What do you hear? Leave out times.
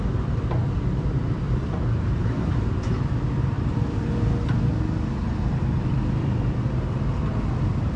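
Steady low rumble of vehicle engines and road traffic.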